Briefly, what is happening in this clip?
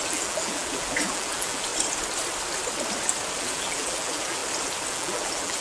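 Steady rain falling, an even hiss with many small, separate drop hits scattered through it.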